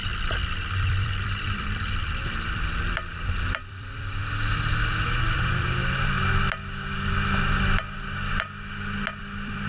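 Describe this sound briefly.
1971 Thiokol snowcat's engine running as the machine drives along, its speed falling and rising a few times, with scattered knocks and rattles from the moving machine.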